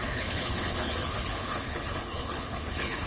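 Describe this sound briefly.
Small steam tank locomotive running away along the track, its exhaust chuffing over hissing steam.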